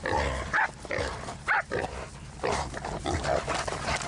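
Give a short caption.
A boar squealing in repeated loud cries while dogs, a Jack Russell among them, bite and hold it.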